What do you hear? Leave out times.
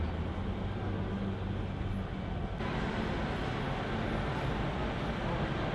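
Open-air parking tram moving: a steady low engine hum with road and wind noise.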